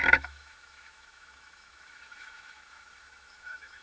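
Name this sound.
boat motor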